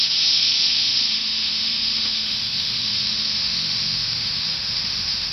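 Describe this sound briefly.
Male cicadas singing: a steady, high-pitched buzz with a fast pulsing texture.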